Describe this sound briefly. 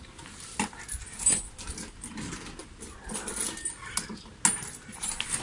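Metal chains of a tire swing jangling and clicking as it swings back and forth.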